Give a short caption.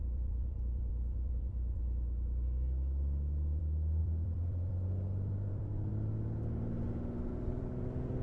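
Single-engine piston airplane's engine and propeller throttling up from idle to full takeoff power.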